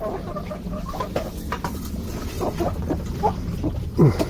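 Chickens clucking at feeding time: many short, soft clucks scattered through, with one lower, falling call about four seconds in.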